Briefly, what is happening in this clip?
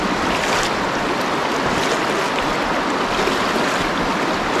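Shallow river water rushing over stones and around wading legs.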